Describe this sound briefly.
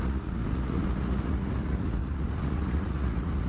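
Yamaha FZ-09's 847 cc inline three-cylinder engine under way on the road, with strong wind rush.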